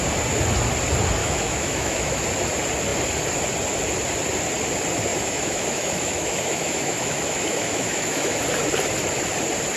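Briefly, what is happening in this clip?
Steady rush of river water.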